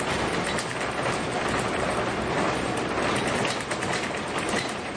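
Scania K280UB city bus in motion, heard from inside the cabin: steady road and running noise with frequent clicks and rattles from the body.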